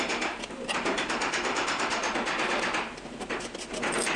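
A fast, even mechanical clatter of many clicks a second that keeps going, dipping briefly twice.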